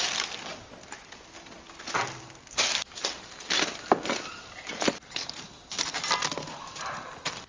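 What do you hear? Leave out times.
Metal kebab skewers clinking and knocking against each other and the grill as meat is handled, many short sharp clicks scattered through, with occasional longer rustling and clattering.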